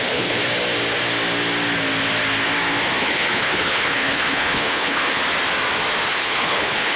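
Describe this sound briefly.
Multi-engine modified pulling tractor Sea Side Affair running at full throttle while pulling the weight sled, a loud, steady engine noise throughout.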